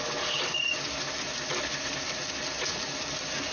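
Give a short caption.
Small hobby lathe running with a steady motor and gear whine and light clatter, the cutting tool working a brass rod and giving short high squeals now and then.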